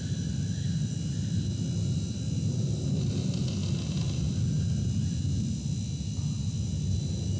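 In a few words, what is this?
ambient drone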